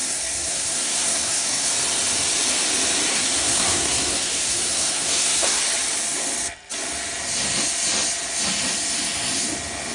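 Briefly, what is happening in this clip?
Pressure washer lance spraying water: a loud, steady hiss over a steady pump tone.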